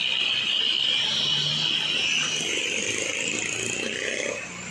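Heavy truck engines running as trucks move slowly past each other. A steady high-pitched band rides over the engine hum and drops away near the end.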